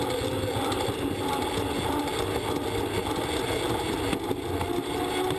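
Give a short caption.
Shweeb pedal-powered monorail pod running fast along its overhead rail, heard from inside the pod: a loud, steady rolling rumble with a whine that slowly rises in pitch as the pod gathers speed.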